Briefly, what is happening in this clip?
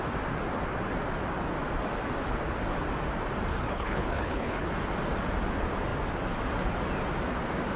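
Steady outdoor background rush, an even constant noise with no distinct events, of the kind made by distant road traffic.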